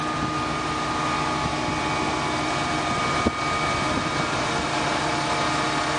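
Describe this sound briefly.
Pierce fire engine's diesel engine idling steadily.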